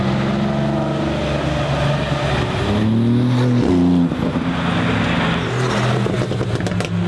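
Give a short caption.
Sports car engines accelerating hard one after another, each note rising through the revs and dropping back at every gear change.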